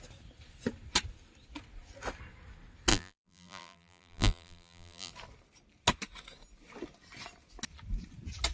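Long-handled digging hoe chopping into dry sandy soil and scraping it into a plastic basin: a series of sharp strikes at an uneven pace, about one a second.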